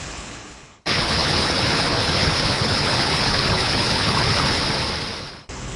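Water pouring in a sheet over a brick ledge and splashing into foamy water below: a loud, steady rush that starts suddenly about a second in and fades out near the end. Before and after it, a softer steady hiss.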